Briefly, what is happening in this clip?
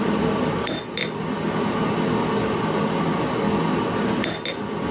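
Hammer striking a steel bar on an anvil.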